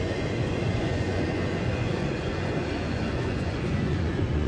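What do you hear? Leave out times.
Freight cars of a Canadian Pacific freight train rolling past: a steady rumble of steel wheels on rail.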